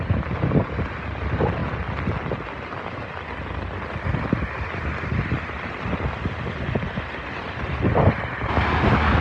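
Wind buffeting the microphone in irregular gusts over a steady hiss of rain and traffic on the wet road. About eight seconds in, a car comes by close, and the hiss of its tyres on the wet tarmac grows louder.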